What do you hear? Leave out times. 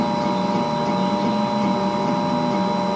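Tiertime Up Mini 2 3D printer running.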